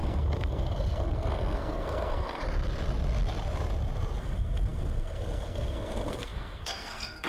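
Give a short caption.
Skateboard wheels rolling hard over pavement with a steady rumble.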